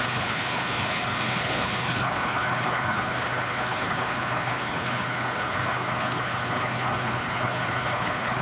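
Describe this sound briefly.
Gas-powered positive-pressure ventilation fan running at full throttle: a loud, steady engine drone with a strong rush of air.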